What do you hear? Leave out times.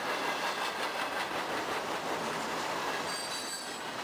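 Norfolk Southern manifest freight train rolling past: a steady rumble of covered hoppers, tank cars and boxcars on the rails, with rhythmic clacking over the rail joints and high thin squeals from the wheels coming and going.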